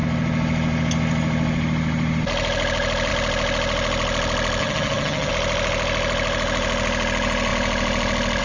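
A boat's diesel engine running steadily at idle, a constant drone whose note changes abruptly about two seconds in.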